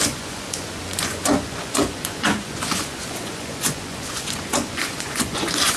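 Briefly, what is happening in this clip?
Slime being handled by hand, pressed, pulled and stretched, giving a run of sharp sticky clicks and crackles at an uneven pace.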